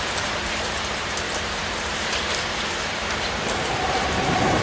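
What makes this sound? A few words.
rain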